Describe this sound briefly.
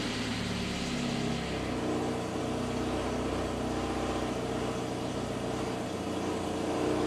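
Mazda Miata's inline-four engine idling just after starting.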